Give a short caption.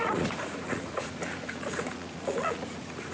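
English Golden Retriever mother panting rhythmically while her week-old puppies nurse.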